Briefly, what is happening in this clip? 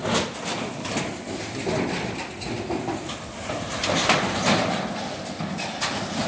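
Irregular clanks and knocks of corrugated metal roofing sheets and charred debris being moved, over a steady rushing noise, with a few indistinct voices.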